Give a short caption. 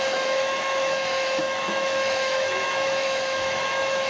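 Corded electric rotary polisher running at a steady speed, its foam pad buffing car paint: a constant whine with a hiss over it.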